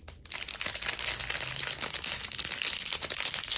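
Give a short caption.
Plastic seasoning sachet crinkling and rustling as sesame seeds are shaken out of it onto a plate.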